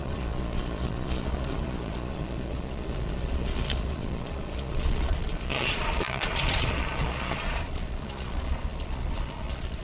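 Car driving on a snowy road, heard inside the cabin: a steady low rumble of engine and tyres, with a cluster of sharp knocks about five and a half seconds in.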